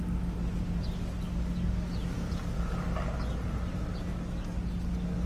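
An engine running steadily with a constant low hum, with faint short high chirps now and then.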